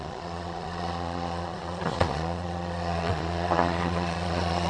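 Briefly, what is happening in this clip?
Diesel engines of a Cat 305.5E2 mini excavator and a Cat 289D compact track loader running steadily under load, with a whining tone that rises and falls as the machines dig and scoop. Several sharp clanks of a steel bucket striking hard dirt and rock stand out over the engines.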